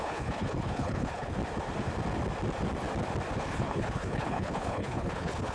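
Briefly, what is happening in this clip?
Passenger train running at speed, heard from a carriage: a steady rumble of wheels on the rails with wind buffeting the microphone.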